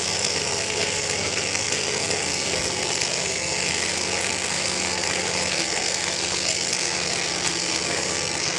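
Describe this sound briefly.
Mud-bog pickup truck's engine running steadily as the truck crawls through a deep mud pit.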